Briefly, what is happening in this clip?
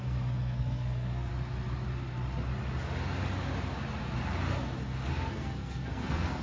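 Hyundai dump truck's diesel engine running steadily while the hydraulic hoist raises the bed to tip its load of soil.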